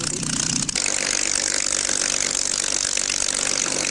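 Supermarine Spitfire's piston engine running on the ground with the propeller turning: a steady drone with a fast, even pulse. A few sharp clicks sound in the first second before the engine note settles.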